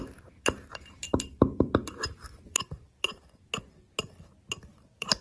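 Brass pestle striking and grinding in a small brass mortar, pounding saffron threads: a quick series of light metallic clinks, each ringing briefly, about two to three a second.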